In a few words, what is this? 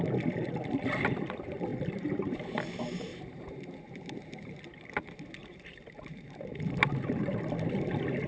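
scuba bubbles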